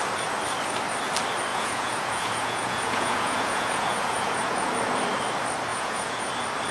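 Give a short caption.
Outdoor ambience.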